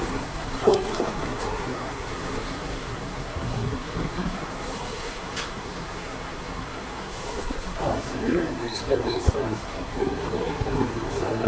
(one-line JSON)
{"title": "University of Colorado Boulder, Regent Drive, Boulder, CO, USA - ARMR201", "date": "2013-02-04 17:20:00", "latitude": "40.01", "longitude": "-105.27", "altitude": "1642", "timezone": "America/Denver"}